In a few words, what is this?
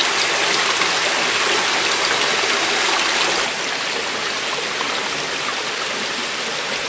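stream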